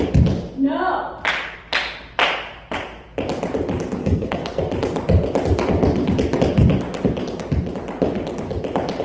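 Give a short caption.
Tap shoes' metal taps striking a hard studio floor in fast, continuous runs of a repeated tap step, as the step is pushed to top speed.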